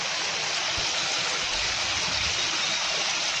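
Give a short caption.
Shallow forest stream running over rocks.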